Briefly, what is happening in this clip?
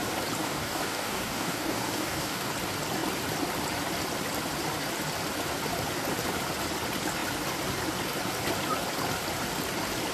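Running water: a steady, even rushing.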